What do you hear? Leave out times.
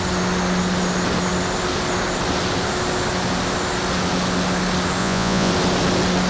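Onboard sound of a radio-controlled Extra 330L model aerobatic plane: its motor and propeller run at a steady high pitch with wind rushing over the microphone.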